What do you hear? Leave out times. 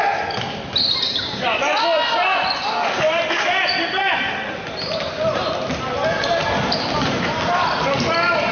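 Voices shouting and a basketball bouncing on a hardwood gym floor.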